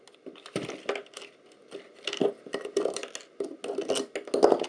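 Plastic parts of a Canon Epoca camera being handled and taken apart with a small screwdriver: a string of irregular clicks, rattles and scrapes.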